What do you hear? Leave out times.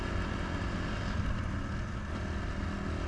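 Dirt bike engine running at speed along a rough dirt track, its note changing several times with throttle and gear changes, over a heavy low rumble.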